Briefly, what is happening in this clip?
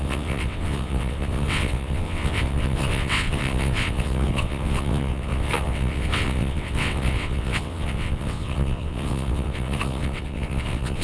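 Wind buffeting the microphone of a bike-mounted camera on a downhill ride. A wide front tyre rolls over snow-covered trail, with frequent short clicks and rattles from the bike over bumps.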